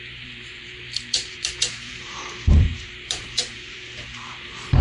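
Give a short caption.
A string of sharp small clicks, about eight, from the electric kettle's switch assembly and its lever being handled and worked, with two duller knocks as the parts are moved against the kettle base.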